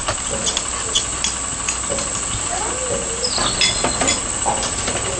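Outdoor ambience carried by a steady high-pitched insect drone, with a few faint clicks and short faint calls in the middle.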